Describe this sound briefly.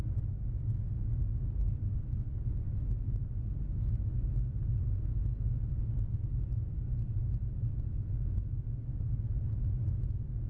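Jet airliner cabin noise from a window seat beside the engine during takeoff: a loud, steady low rumble of the jet engines.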